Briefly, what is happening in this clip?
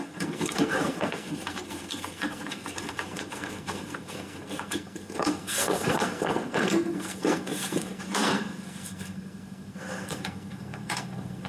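A snowmobile seat being set and pressed into place on the machine's plastic body: irregular knocks, clicks and rustles.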